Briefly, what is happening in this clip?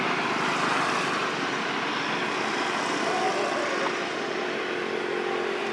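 Outdoor background of road traffic.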